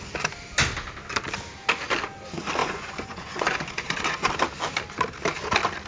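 Packaged Hot Wheels die-cast cars in plastic blister packs being handled and sorted: a dense, irregular run of clicks and rattles.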